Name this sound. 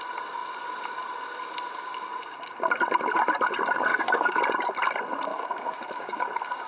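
diver bubbles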